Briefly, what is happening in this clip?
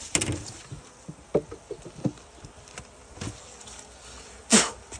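Honeybees buzzing over an open hive full of bees, with several sharp knocks and clicks from the hive being handled.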